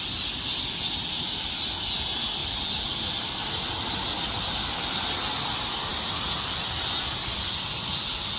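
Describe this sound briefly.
Cicadas buzzing in a continuous high drone that holds steady throughout, with road traffic rumbling low underneath.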